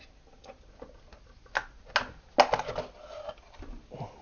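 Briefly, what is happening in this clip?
Metal chassis of a 1935 Philco 54C tube radio being slid out of its wooden cabinet: scattered knocks and scrapes.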